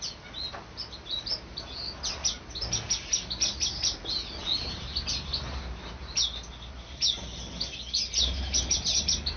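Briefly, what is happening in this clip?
A mixed flock of small exotic aviary finches chirping, with many short high calls overlapping throughout.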